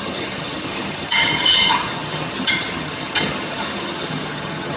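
A spatula stirring melting butter in a frying pan, clicking and scraping against the pan. A few sharp taps come in the first half, then a scattered run of lighter clatter near the end.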